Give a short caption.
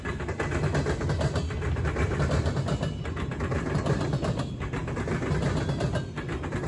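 Freight cars rolling past at trackside.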